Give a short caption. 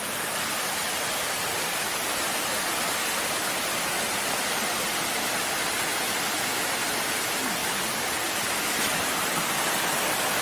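Waterfall and stream rushing over rocks.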